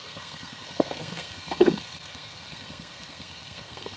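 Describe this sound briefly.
Oil sizzling as onion masala fries in a non-stick kadhai, with a spatula scraping and tapping the pan.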